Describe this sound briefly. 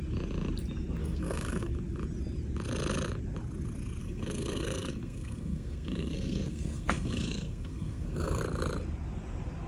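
Domestic tabby cat purring steadily, a continuous low rumble, while being scratched under the chin.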